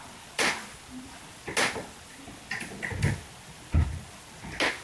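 Irregular knocks and thuds, about six in five seconds, two of them with a deeper thump: footfalls of upstairs neighbours stomping, heard in the apartment below.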